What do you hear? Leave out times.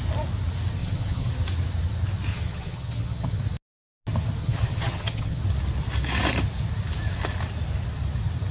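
Steady high-pitched drone of forest insects.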